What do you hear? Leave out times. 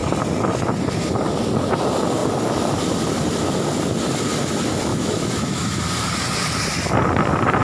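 Fast boat running at speed on open water: a steady engine drone mixed with the rush of the wake along the hull and wind buffeting the microphone, which swells louder in gusts.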